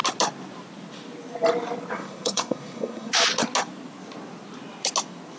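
Computer mouse clicking: sharp clicks, mostly in quick pairs, four times over a few seconds.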